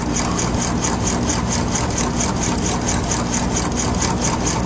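Low-temperature-difference Stirling engine running fast, about 263 RPM, with a rhythmic swishing tick from its moving parts repeating about four or five times a second over a faint steady hum. Its heat collector is chilled with dry ice, so the engine runs backwards.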